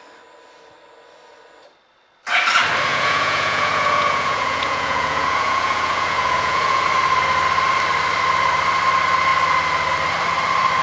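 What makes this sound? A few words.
motorcycle engine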